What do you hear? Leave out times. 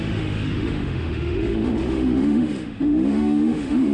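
Vehicle engine revving up and down again and again.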